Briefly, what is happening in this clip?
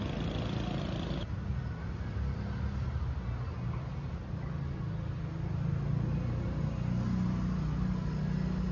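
Steady road-traffic noise with a low engine hum.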